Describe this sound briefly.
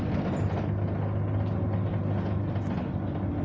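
Alexander Dennis Enviro 200 single-deck bus heard from a passenger seat while under way: a steady diesel engine drone with road noise, and occasional knocks and rattles from the ride.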